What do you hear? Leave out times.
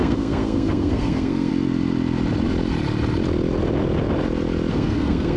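Dirt bike engine running with changing throttle, its pitch rising and falling again and again, with scattered knocks and rattles.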